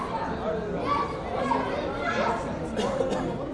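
Several voices talking and calling at once, indistinct chatter with no clear words.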